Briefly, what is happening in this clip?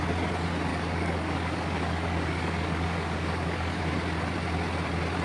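Evaporative air cooler running: a steady low motor hum under an even rush of fan air.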